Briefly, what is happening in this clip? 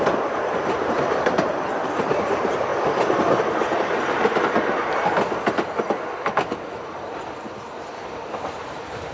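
Miniature 15-inch-gauge steam train passing.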